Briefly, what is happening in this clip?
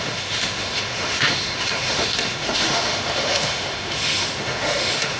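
Sledgehammer striking a large rock.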